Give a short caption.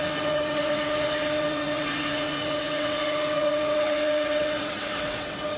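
Blue Elephant automatic vacuum press machine running: a steady mechanical whine over hissing noise.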